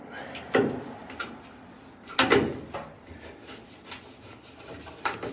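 Clicks and knocks of a license plate light being screwed into a pickup's roll pan with a hand screwdriver: a sharp knock about half a second in, a cluster of knocks near three seconds, then lighter ticks as the screws are turned.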